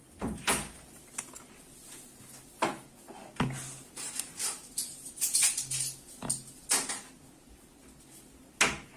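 Handling noises of small parts on a silicone work mat: scattered clicks and knocks as a plastic solenoid valve and brass pipe fittings are turned over and fitted together, with a louder knock near the end.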